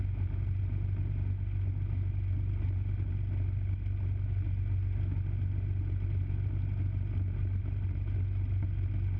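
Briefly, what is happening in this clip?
Running engine of a 5 hp MTD snow blower, a steady single-cylinder note.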